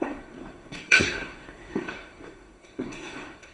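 Dinner plates and cutlery clinking as they are carried and handled: four separate clinks, the loudest about a second in, with a brief ring.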